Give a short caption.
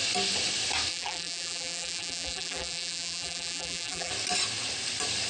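Sliced onions, capsicum and green chillies sizzling in oil in a kadai, a steady hiss, while a metal spatula stirs them, scraping and tapping against the pan in irregular clicks.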